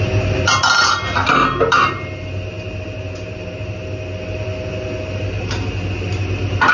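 Aluminium momo steamer tiers and lid clanking as they are lifted and set down, in two short bursts of clatter about half a second in and near the end, over a steady low hum.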